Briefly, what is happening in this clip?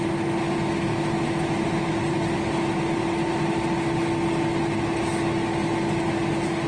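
Steady cabin hum of an airliner holding on the ground with its engines idling and the air-conditioning running.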